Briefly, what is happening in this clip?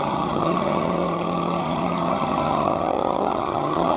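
Yamaha WR250F dirt bike's 250 cc four-stroke single-cylinder engine running, revving up and down over and over as it picks its way over rocks at low speed.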